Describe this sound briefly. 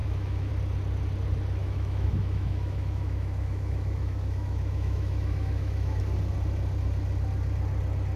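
A narrowboat's inboard diesel engine running steadily as the boat cruises, a low, even engine note that holds unchanged throughout.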